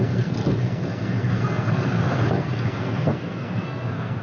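Leeds double-deck electric tram No. 180 running past on street track, its wheels clicking a few times over rail joints and points, over a steady low hum.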